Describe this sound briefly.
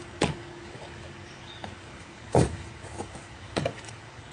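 Feet landing on and pushing off a wooden picnic table.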